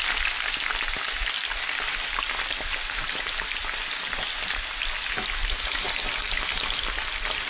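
Besan-batter-coated bread slice sizzling in ghee on a hot tawa: a steady crackle of many tiny pops.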